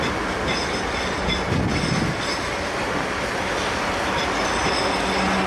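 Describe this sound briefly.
South Western Railway Siemens Desiro electric multiple unit running past, its wheels rolling steadily over the rails with clatter and a faint high wheel squeal.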